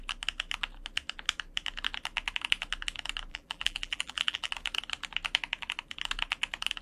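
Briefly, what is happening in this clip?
Fast, continuous typing on an F1-8X custom mechanical keyboard fitted with lubed Drop Holy Panda X tactile switches on an FR-4 plate in a foam-dampened polycarbonate-bottom case.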